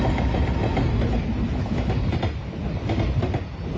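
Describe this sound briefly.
JR Freight container train passing close by: a heavy steady rumble from the container flatcars, with the wheels clicking over the rail joints.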